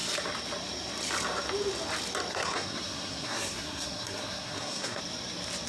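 Soaked rice being scraped by hand out of an aluminium bowl and dropped into a pot of broth: a scatter of light clicks and soft pattering, the busiest a little after one and a half seconds in, over a steady low hum.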